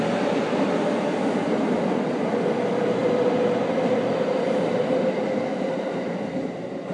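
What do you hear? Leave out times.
Limited express electric train pulling away and accelerating past, its motor whine rising steadily in pitch. The sound swells as the cars go by, over the running noise of the wheels.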